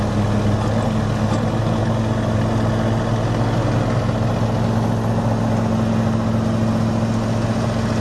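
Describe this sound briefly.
A Ford 7.3-litre V8 diesel engine in a Ford F550 truck, running steadily with an even low drone.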